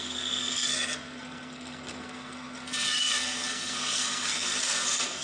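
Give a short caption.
Benchtop bandsaw running with a steady motor hum while cutting a laminated wooden bow riser block, the cutting noise rising and falling over much of the span.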